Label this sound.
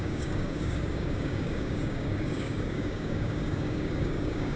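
snooker balls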